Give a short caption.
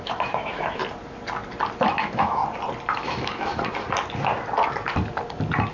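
French bulldog eating from a bowl.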